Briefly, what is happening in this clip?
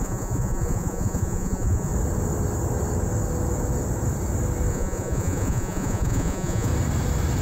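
Steady high-pitched chorus of crickets trilling without a break, with a low rumble underneath.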